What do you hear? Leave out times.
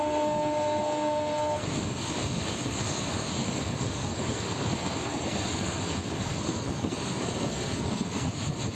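Moving passenger train heard from inside a carriage: steady rumble and clatter of the wheels on the rails.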